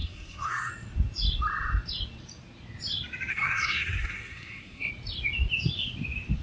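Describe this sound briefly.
Songbirds chirping.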